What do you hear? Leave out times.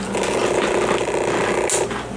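Plastic snack bag crinkling and rustling as it is held up and turned in the hand.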